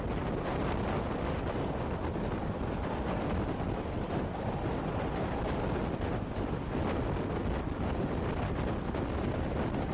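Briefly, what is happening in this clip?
Steady wind rushing over the microphone held out of the window of a moving passenger train, with the train's running noise on the rails beneath it.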